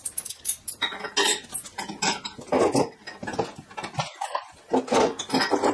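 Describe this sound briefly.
Irregular metallic clinks and rattles of big bolts, nuts and washers being handled and fitted to bolt a plow bracket onto the front of a riding mower.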